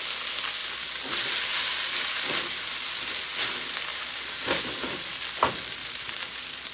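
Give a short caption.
Shrimp fried rice sizzling in a metal wok while a spatula stirs and turns it, with a few sharper scrapes of the spatula against the pan.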